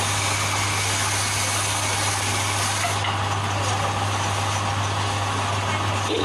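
Wood lathe's electric motor running steadily with a constant low hum, while sandpaper is held against the spinning wooden spindle, adding a steady rubbing hiss.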